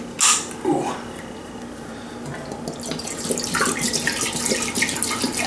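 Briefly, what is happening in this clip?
Vinegar poured from a plastic jug into a stainless steel saucepan.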